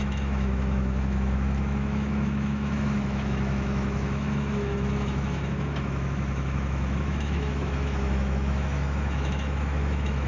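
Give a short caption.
Hydraulic excavator's diesel engine running steadily under load while the arm digs mud from a ditch.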